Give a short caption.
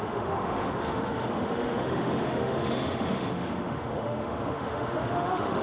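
Sur-Ron X electric dirt bike riding along: its motor and drivetrain whine sinks slightly in pitch as it slows.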